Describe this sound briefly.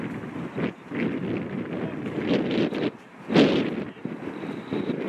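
Outdoor field sound during a lacrosse drill: wind buffeting the microphone, with indistinct voices of players calling out. A few sharp knocks stand out.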